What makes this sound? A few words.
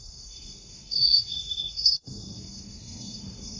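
songbird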